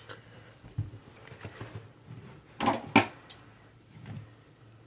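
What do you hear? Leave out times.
Shrink-wrapped vinyl LP being picked up and handled: rustling of the plastic wrap and cardboard sleeve, with several clicks and knocks against the table.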